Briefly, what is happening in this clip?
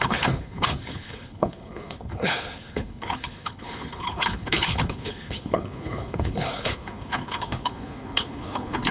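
C-frame press screw being wound by hand with a wrench, pressing a new bush into the eye of a Land Rover Discovery 2 panhard arm: irregular metal clicks, knocks and creaks throughout.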